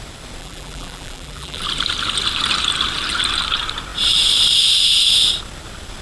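A scuba diver breathing through an open-circuit regulator underwater: a crackly rush of exhaled bubbles starts about a second in, then the steady hiss of an inhale lasts a little over a second, starting about four seconds in.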